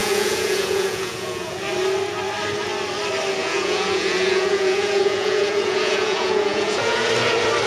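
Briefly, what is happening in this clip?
Several Formula 500 winged sprint cars' engines running hard together around a dirt speedway as a steady high engine drone.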